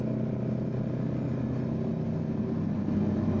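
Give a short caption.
Motorcycle engine running as it is ridden, heard onboard with wind rush.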